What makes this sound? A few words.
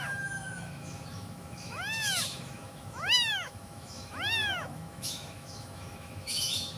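kitten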